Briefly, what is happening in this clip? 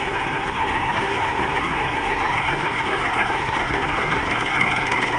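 Small electric motor of a homemade stick-built toy tractor running steadily as it drives.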